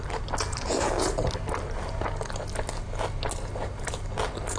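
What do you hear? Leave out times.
Close-miked chewing of a mouthful of curry-soaked rice and chicken eaten by hand: wet, sticky mouth sounds and lip smacks in a quick run of clicks, with a few louder smacks.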